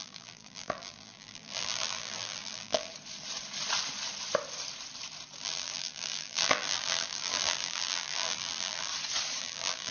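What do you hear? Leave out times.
Plastic-gloved hand mixing marinated chicken thighs with sesame seeds in an aluminium bowl: the glove crinkling and the wet meat squishing, with sharp clicks against the bowl now and then.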